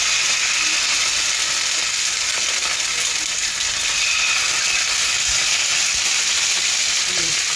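Salmon fillets sizzling steadily in hot oil in a frying pan, laid in skin side down to sear.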